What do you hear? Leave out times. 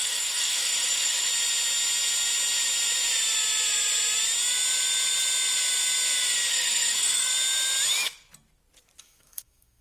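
Handheld power drill drilling out a broken brass carburetor jet: a few light clicks and taps.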